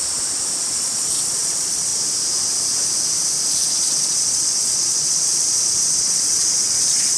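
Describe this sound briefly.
Cicadas singing in chorus.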